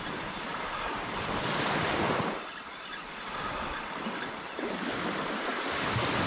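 Small surf breaking and washing up the sand at the water's edge, swelling twice: about two seconds in and again near the end.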